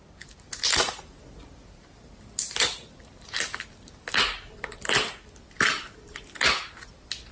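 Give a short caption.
Sticky slime and clay squeezed and pulled apart by hand, giving irregular sharp pops and crackles, some in quick runs.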